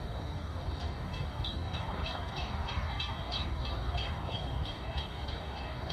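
Railroad grade-crossing bell starting to ring about half a second in, a steady ding about three times a second, as the crossing activates for an approaching train. A steady low rumble runs underneath.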